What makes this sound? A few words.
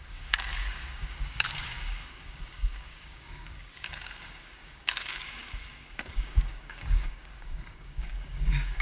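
ice skates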